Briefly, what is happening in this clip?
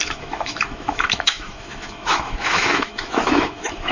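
Close-up crunching and chewing of a block of compacted crushed ice topped with strawberries: a dense run of sharp crackles as the ice breaks between the teeth.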